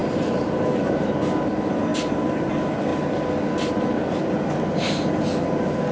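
A ferry's engine running with a steady drone and a constant hum, with a few short hisses about one and a half, three and a half and four and a half seconds in.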